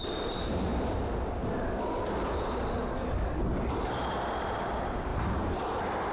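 Squash rally: a squash ball struck by rackets and smacking off the court walls in sharp hits every second or two, with short high squeaks of shoes on the wooden court floor.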